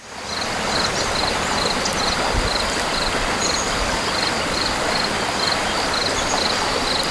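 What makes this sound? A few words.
stream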